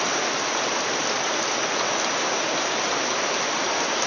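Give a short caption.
Steady hiss of light rain falling on water and wet concrete, with a faint high steady tone over it and a few faint ticks.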